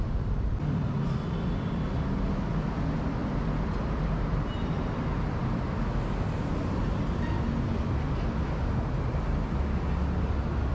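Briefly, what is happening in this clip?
Steady road traffic noise from passing cars, with engines and tyres running on the street.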